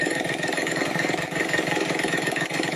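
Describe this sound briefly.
STIHL chainsaw cutting through a felled kayu bawang log at full throttle, its engine note dipping briefly a couple of times.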